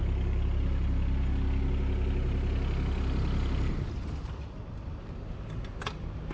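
Diesel engine idling steadily; about four seconds in its sound drops off sharply, leaving a quieter rumble. A sharp click about six seconds in.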